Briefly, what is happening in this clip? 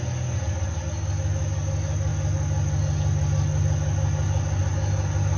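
Ram pickup truck's engine idling with a steady low rumble as the truck backs slowly, just after being started.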